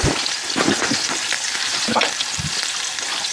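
Campfire burning in a fire pit, crackling: a faint steady hiss with scattered small pops.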